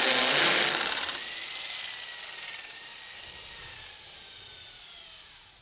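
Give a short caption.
Rotary hammer drill hammer-drilling into concrete with a carbide-tipped masonry bit.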